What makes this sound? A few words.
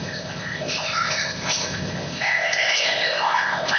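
children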